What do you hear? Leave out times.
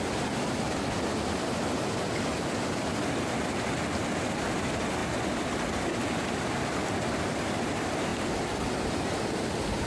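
Steady rushing of a swollen, muddy river churning through rapids.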